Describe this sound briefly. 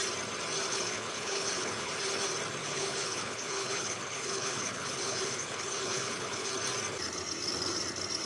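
Manual lathe turning a large spoked gear blank, the cutting tool facing the hub.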